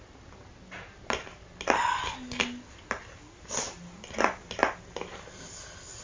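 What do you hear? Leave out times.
Metal spoon and fork clicking and scraping against the plate as a heap of spicy instant noodles is stirred and lifted: a string of irregular sharp clicks.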